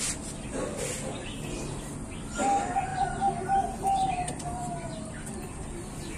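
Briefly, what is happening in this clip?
A dove cooing in two runs of short repeated notes, the first ending in a longer falling note.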